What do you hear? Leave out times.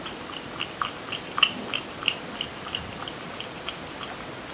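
Domestic cat lapping milk from a glass.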